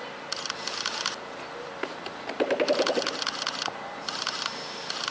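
Bursts of rapid camera shutter clicks, like continuous shooting, in three runs about a second apart. A quick run of hollow knocks, the loudest part, comes about three seconds in.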